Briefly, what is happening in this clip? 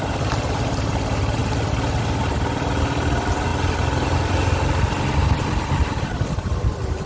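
Motorbike riding along at steady speed: its engine running under a loud, steady rush of wind on the microphone.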